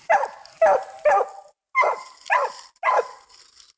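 Five-month-old English Coonhound barking treed: six short, loud barks about half a second apart in two groups of three, each dropping in pitch. It is the tree bark of a hound that has run a raccoon up a tree and is holding it there.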